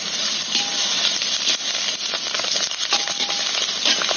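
Onions, green chillies, garlic and freshly added curry leaves sizzling in hot oil in a large iron wok, with a long steel ladle scraping and stirring them against the pan.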